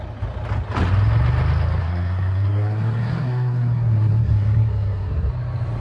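A racing truck's engine at high revs, loud after a sudden start about a second in, its pitch rising and then falling away.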